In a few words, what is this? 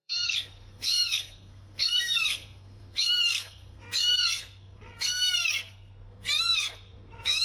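kitten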